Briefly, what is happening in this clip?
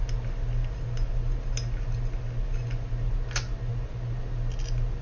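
Metal spinning-reel parts being handled as the spool of a Penn Spinfisher 6500SS is fitted back onto its shaft.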